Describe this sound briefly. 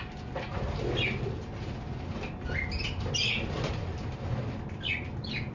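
Budgerigars chirping in short, high warbling calls.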